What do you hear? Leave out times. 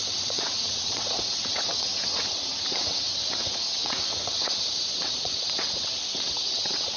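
Footsteps on a dirt-and-gravel path, at walking pace, over a steady high-pitched insect drone.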